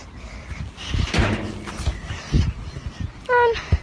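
A football kicked with a sharp thud about one and a half seconds in, followed a second later by a duller thump as the ball lands or hits something. A short voiced exclamation comes near the end.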